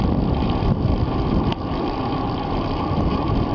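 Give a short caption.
Loud, steady wind rumble and road vibration picked up by a handlebar-mounted GoPro Hero 2 on a mountain bike riding a paved trail, with a faint steady hum from the tyres on the asphalt.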